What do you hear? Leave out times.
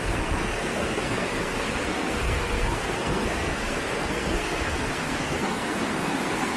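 Waterfall: a steady rush of water cascading over rock.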